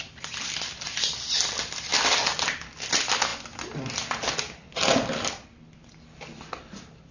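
Foil wrapper of a Magic: The Gathering booster pack crinkling and tearing as it is opened, for about five and a half seconds, then faint flicks of the cards being handled.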